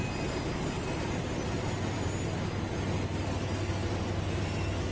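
Rail track-laying machine at work: a steady engine drone with continuous machinery noise as it lays rails onto concrete sleepers.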